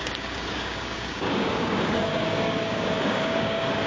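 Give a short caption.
A dog barks in short bursts while an electric doorbell rings with a steady tone as its button is pressed.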